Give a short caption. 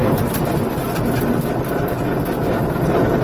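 Tractor engine running steadily while towing a loaded John Deere manure spreader.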